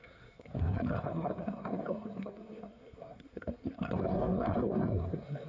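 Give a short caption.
Scuba diver breathing through a regulator underwater.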